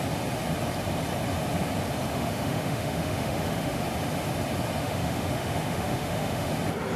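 Steady rush of a mountain stream running over rocky rapids, with the hiss thinning out about seven seconds in.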